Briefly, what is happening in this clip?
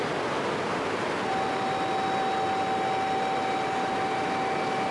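Steady loud noise of coupled E2 and E3 series Shinkansen trains standing at the platform.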